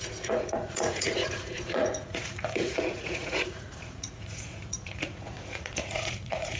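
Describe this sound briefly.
Handfuls of wet chopped amaranth leaves (arai keerai) being pushed from a plastic bowl into an aluminium pressure cooker. Irregular rustling of the leaves comes with scattered light clicks and knocks against the cooker.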